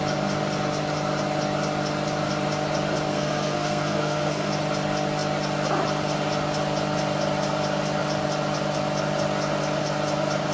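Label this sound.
kitten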